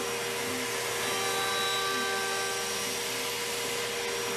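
Shop vacuum running steadily as it sucks padauk chips off a CNC router bed, with the router's steady hum underneath.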